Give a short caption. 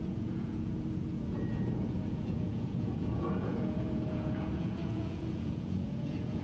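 Demolition excavator's engine and hydraulics running steadily, a low hum with several held pitches, as its crusher jaw works through reinforced concrete.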